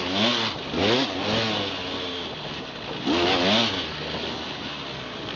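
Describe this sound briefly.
Dirt bike engine revving up and down over and over as the rider works the throttle along a trail, heard close from the bike, with a steady rush of wind and road noise.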